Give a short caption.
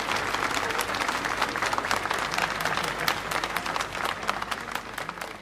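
Large audience applauding.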